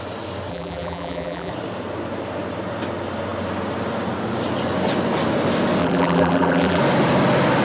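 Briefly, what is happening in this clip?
A train hauled by JNR Class DE10 diesel-hydraulic locomotives passes.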